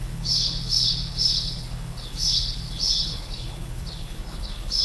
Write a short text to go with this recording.
There was a huge barn on the campsite where we were staying, and it was full of birds including swallows and swifts and blackbirds and wood pigeons (I think). The big resonant barn amplified their songs in such a lovely way that I wanted to document it. EDIROL R-09 left on top of an old boiler for 35 minutes - this is an excerpt of a much longer recording.